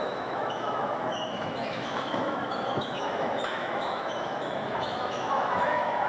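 Basketball game on a hardwood gym floor: sneakers squeaking in many short, high chirps and a ball bouncing, over steady crowd chatter.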